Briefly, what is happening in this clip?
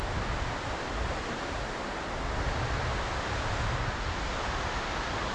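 Strong wind buffeting the phone's microphone.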